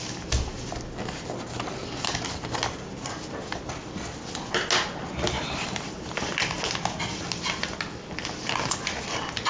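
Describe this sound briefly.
Paper being folded and creased by hand: scattered rustling and crinkling of paper, with light taps and clicks on the table.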